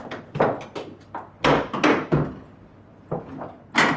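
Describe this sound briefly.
A string of irregular knocks and bangs, a dozen or so, each with a short ringing tail.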